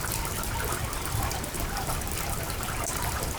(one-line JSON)
{"title": "Sasino, summerhouse at Malinowa Road - storm fade out", "date": "2019-06-20 06:28:00", "description": "a sudden, intense storm bursts out. recording on a covered porch. It all takes only couple of minutes and the downpour stops within 20 seconds. the static of the rain changes into specious, calming ambience of water flowing in gutters, drops falling from the roof and birds in the trees nearby. (roland r-07)", "latitude": "54.76", "longitude": "17.74", "altitude": "23", "timezone": "Europe/Warsaw"}